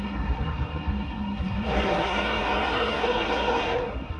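Freight train passing: a steady rumble of covered hopper cars rolling on the rails. From about two seconds in, a train horn blows one blast of about two seconds, stopping abruptly.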